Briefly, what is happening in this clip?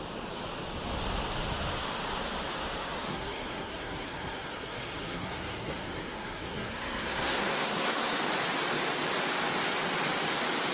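Horsetail Falls plunging into its pool: a steady rush of falling water.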